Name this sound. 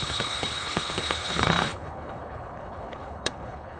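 cordless drill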